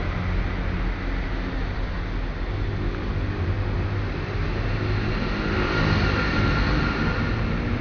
Dongda Rd., Hsinchu - Train traveling through
Train traveling through, Traffic Noise, Sony PCM D50 + Soundman OKM II
Hsinchu City, Taiwan, 26 September 2013